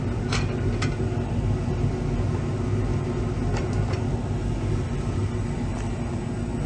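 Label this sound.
vacuum pump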